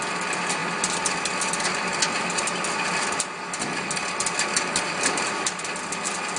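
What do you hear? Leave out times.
Metal lathe running as a boring bar cuts the bore of a large disc-shaped workpiece.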